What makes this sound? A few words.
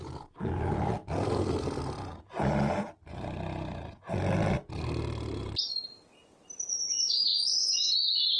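tiger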